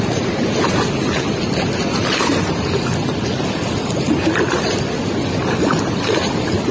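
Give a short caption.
River water washing against a concrete bank, with a few brief splashes and ticks as a cast net is hauled in through the shallows.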